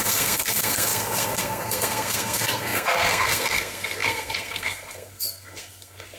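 Basmati rice being poured into a pot of boiling water, the grains pattering and splashing into the water, with one sharper knock about two and a half seconds in; after that it goes fainter.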